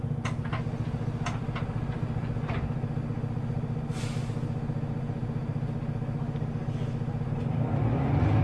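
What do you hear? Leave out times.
Scania L94UB bus's diesel engine idling steadily, heard from inside the cabin.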